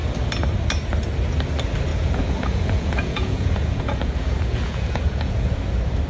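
Irregular sharp clinks and taps of stone paving setts being set and knocked into place by hand, over a steady low rumble.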